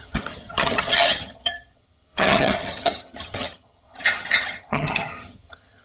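Irregular clinks and clanks of hard objects, metal among them, being knocked or handled, in short separate bursts; the loudest is a sharp clank about two seconds in.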